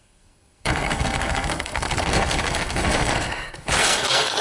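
Brown paper bag being handled and opened: a dense crackling rustle of stiff paper for about three seconds, with a louder crackle near the end.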